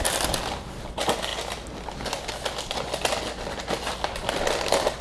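Parchment paper crinkling and rustling as a metal sheet pan is shifted on top of it, with many small irregular clicks.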